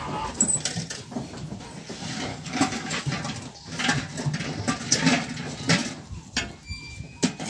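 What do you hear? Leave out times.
Farm animals calling in the background.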